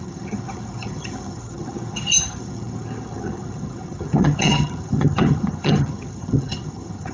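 Eating sounds from a salad meal: a fork clinks against the dish about two seconds in, then a quick run of sharp clicks and knocks from the utensil and chewing close to the microphone.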